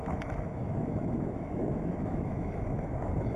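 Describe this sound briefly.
BMX bike rolling over concrete sidewalk and path, a continuous tyre and road rumble with wind on the handlebar camera's microphone.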